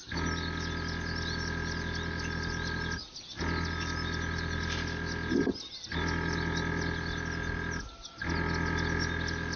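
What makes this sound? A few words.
hair dryer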